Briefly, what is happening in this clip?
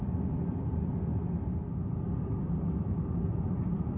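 Steady cabin drone inside an Airbus A350-900 in flight: the low, even rush of airflow and the Rolls-Royce Trent XWB engines heard from a passenger seat.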